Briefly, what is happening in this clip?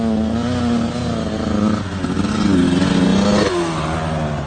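Small youth dirt bike engines revving up and easing off as the bikes ride past on the trail, the pitch rising and falling over and over.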